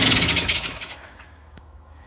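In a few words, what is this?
dirt bike engine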